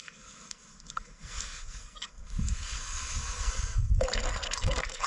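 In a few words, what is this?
water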